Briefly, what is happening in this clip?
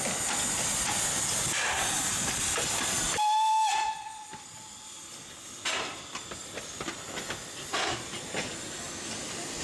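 Narrow-gauge Px29 steam locomotive getting under way: loud steam hiss.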